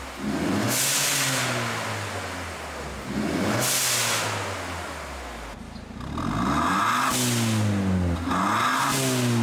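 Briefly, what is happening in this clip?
Mercedes-Benz A250 (W176) 2.0-litre turbocharged four-cylinder revved while stationary through a Fi Exhaust valvetronic catback with the valves open. There are six throttle blips.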